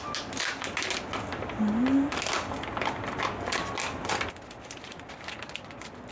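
Plastic film food pouch crinkling and crackling as it is pulled open and handled, a rapid run of sharp crackles that thins out about four and a half seconds in.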